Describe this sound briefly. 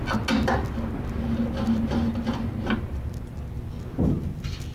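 Small screws and a screwdriver clicking and tapping against metal as the medium screws are set into the parallel-light module's mounting holes inside an EPAX X1 resin printer. The clicks are scattered.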